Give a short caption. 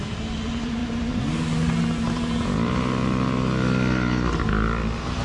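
Small micro-class youth dirt bike engines. They start as a steady drone.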